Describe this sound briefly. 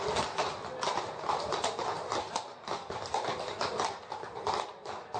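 Horses' hooves clip-clopping on a stone-paved street as ridden horses pass, with onlookers chattering.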